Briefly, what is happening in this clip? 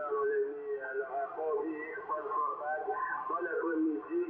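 A distant station's voice received over a CB radio on 27.625 MHz, thin and narrow with no bass or treble, over a steady hiss of band noise.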